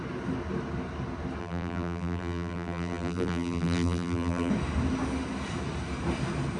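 Tokyo Metro Marunouchi Line subway train running through a tunnel, heard from inside the car: a steady rumble of wheels and running gear with a low motor hum.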